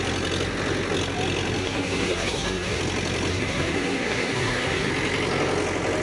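A steady engine rumble, like a truck engine idling, which breaks off for an instant near the end.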